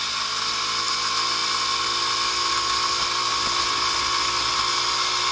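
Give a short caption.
Lance Havana Classic 125 scooter's 125 cc four-stroke engine and belt drive running under way with a steady high whine. A lower engine note climbs gently in pitch and the sound slowly grows louder as the scooter speeds up, over road and wind noise.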